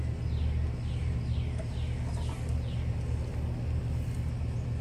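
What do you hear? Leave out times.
A steady low rumble with a faint hum runs underneath.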